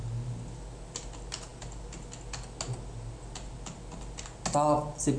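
Keyboard keys clicking in a quick run of about ten presses over roughly two seconds, keying in a calculation.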